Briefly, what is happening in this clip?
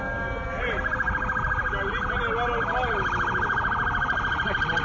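Emergency vehicle siren sounding a fast-pulsing tone.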